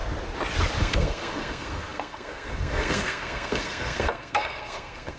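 Ice-rink action: skate blades and a metal folding chair scraping over the ice, with a few sharp knocks.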